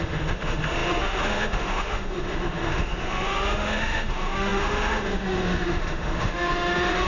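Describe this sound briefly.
KZ gearbox kart's 125 cc single-cylinder two-stroke engine at racing speed, heard close up from on board, its pitch climbing and dropping over and over as it accelerates out of corners and slows into them.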